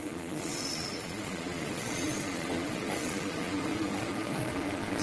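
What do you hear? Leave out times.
A passenger train of LHB coaches pulling in along a station platform.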